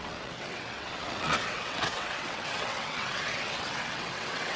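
Smoke-jetting rockets on a large rolling wheel, a steady hissing rush, with a sharp crack about one and a half seconds in and a smaller one half a second later.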